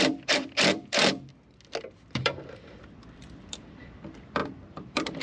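A series of sharp clicks and light metallic rattles as a cordless impact driver with a Phillips tip is fitted onto a galvanized screw in a PVC conduit strap. Several come in quick succession in the first second or so, then a few scattered ones.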